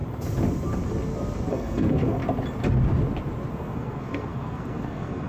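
Inside an Osaka Metro 66 series subway car, a hiss begins, then two heavy thuds come about a second apart, typical of the car's sliding doors closing at a station stop. A steady rumble runs underneath.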